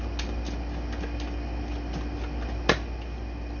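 Tarot cards being handled and drawn from the deck: soft scattered ticks of card on card, with one sharp snap of a card nearly three seconds in, over a steady low hum.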